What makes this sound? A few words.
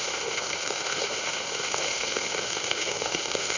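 water tap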